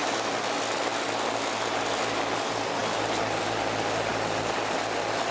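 Rooftop packaged A/C unit running: condenser fans blowing air through their top grilles over a steady low electrical hum from the compressors and motors.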